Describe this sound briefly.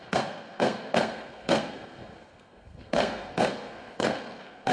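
Fireworks finale.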